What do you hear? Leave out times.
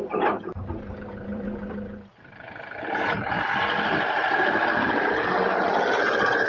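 Metal clinking and clanking as the trailer winch hook and shackle are clipped onto a boat's bow eye.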